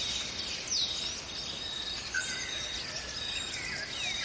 Calm atmosphere with turtledoves and crickets recorded in early-morning in Atlantic forest during winter in Brazil (Serrinha do Alambari)recorded with ORTF Schoeps microphones in Sound-devices Mixpre-6